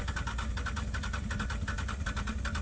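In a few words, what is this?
engine starter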